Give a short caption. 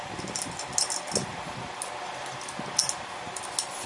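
Light metal clinks and jingles of a rear brake rod and its adjuster nut being handled and threaded onto the drum-brake arm of a Honda CG 125, a dozen or so scattered ticks over a steady background hum.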